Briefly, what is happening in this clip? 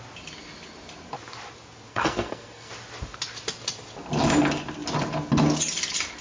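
A door being handled: a brass doorknob turned and the door worked open.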